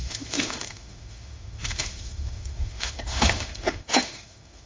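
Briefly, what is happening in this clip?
Cleaver chopping through a whole fried goat carcass on a wooden log chopping block.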